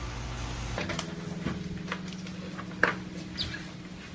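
Light taps and clicks from two dogs in plastic cone collars jostling on a hardwood floor, over a steady low hum.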